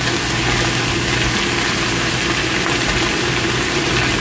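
Fried rice with pork and vegetables sizzling in a hot pan: a steady frying hiss with a few small pops.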